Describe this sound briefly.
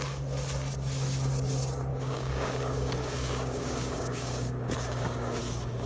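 Hands squeezing and crumbling crushed floral foam coated in cornstarch, a continuous soft crunching and rubbing with many fine crackles.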